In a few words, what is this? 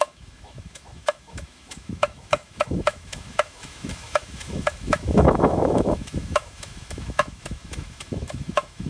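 chopping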